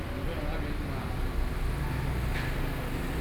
Yangmei, 楊梅鎮 Taoyuan County - Intersection
Traffic Noise, Sony PCM D50 + Soundman OKM II
楊梅鎮 Taoyuan County, Taiwan, 14 August 2013